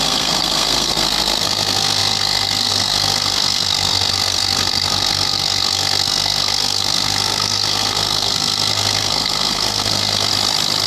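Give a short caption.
Belarus 510 tractor's diesel engine running steadily under heavy load, driving a threshing machine. A steady hiss from the running thresher sits over the engine.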